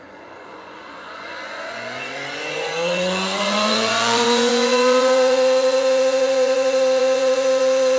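Weinig Unimat 1000 moulder's cutter spindle motor starting up: a whine rising in pitch as the spindle spools up, levelling off about four and a half seconds in to a steady hum at full speed.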